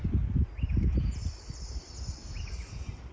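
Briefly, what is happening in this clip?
Outdoor riverside ambience: birds calling, with irregular low rumbling on the microphone that comes and goes in gusts.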